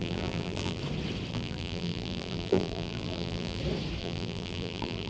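Sliced vegetables frying in deep hot oil in a large steel cauldron, a steady sizzle while a metal skimmer stirs. A single sharp metallic knock comes about halfway through as the skimmer is set down on the cauldron's rim.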